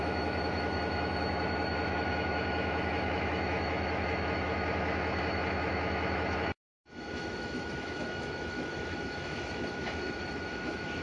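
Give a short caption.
Diesel freight locomotives passing close by with their engines running.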